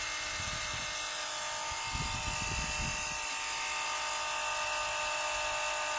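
A small electric motor running steadily with a high whine, likely the pump or compressor at work while the model steam tractor's boiler is filled with water. A few low thumps or puffs come about two to three seconds in.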